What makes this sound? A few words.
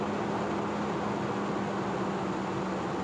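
car engine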